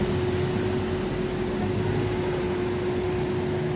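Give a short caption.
Hong Kong double-decker electric tram running along its track, heard from on board.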